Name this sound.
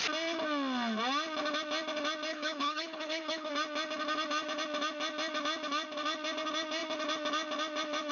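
motorcycle engine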